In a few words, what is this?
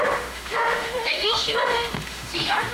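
dog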